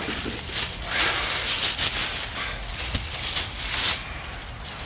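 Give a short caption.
Several sharp knocks and clatters of parts being handled.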